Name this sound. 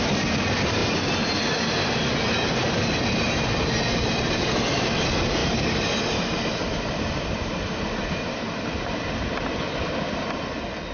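train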